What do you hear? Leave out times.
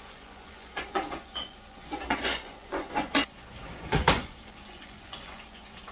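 A kitchen drawer is pulled open and metal utensils clatter inside it.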